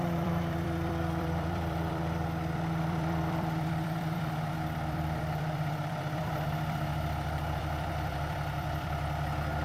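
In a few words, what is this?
truck engine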